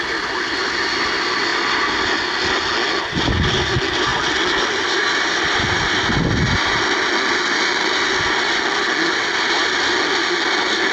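Steady hiss and static from an AM radio receiver turned up, with a couple of low thumps about three and six seconds in.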